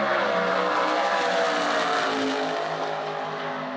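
Two Quick 16 doorslammer drag cars at full throttle side by side during a pass, engines running hard with several overlapping pitches. The sound grows a little fainter in the last second as they pull away downtrack.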